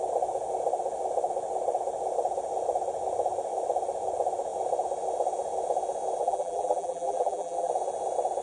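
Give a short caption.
Radio-controlled semi-truck model running across dirt, a steady buzzy drone from its motor and drivetrain.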